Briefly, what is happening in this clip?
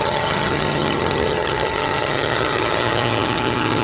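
Harley-Davidson Dyna Street Bob V-twin running on a chassis dynamometer for a remap.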